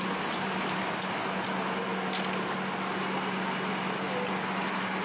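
Meat skewers sizzling on a charcoal grill, a steady hiss with scattered sharp crackles and pops, mostly in the first half, over a steady low hum.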